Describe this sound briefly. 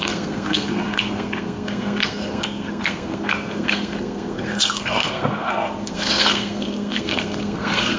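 Close-miked eating: a person biting and chewing corn on the cob drenched in buttery sauce, with wet mouth clicks and smacks at irregular moments throughout.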